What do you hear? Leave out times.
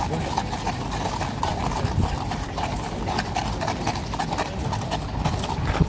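Hooves of a column of cavalry horses walking on gravel: many overlapping, irregular clip-clops with no break.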